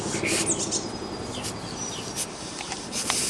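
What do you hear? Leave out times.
Small songbirds chirping and singing.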